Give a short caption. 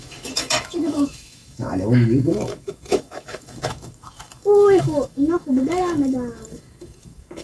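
Knife cutting raw vegetables by hand: a run of short sharp clicks and scrapes as a tomato, an onion and a potato are peeled and sliced.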